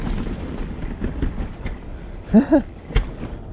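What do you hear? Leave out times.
Mountain bike rolling down a rough, wet dirt trail: tyres running over dirt and roots, the bike rattling.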